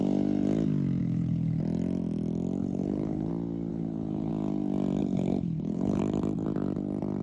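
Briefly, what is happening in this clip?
Small step-through motorcycle engine revving hard.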